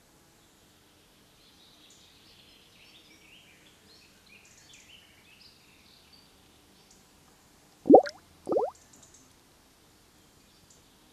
Naujasodis, Lithuania, gurgling at excrement tank
excrement tank buried in ground - passing by I heard some strange gurgling and so it is:)